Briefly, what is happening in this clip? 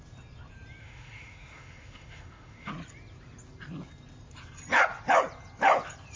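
Dogs barking during rough play.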